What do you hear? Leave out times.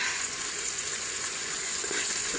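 Sliced onion, garlic, lemongrass and chili sizzling in hot oil in a pressure cooker pot.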